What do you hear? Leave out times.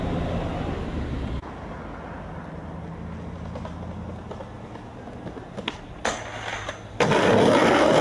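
A skateboard's tail pops and clicks.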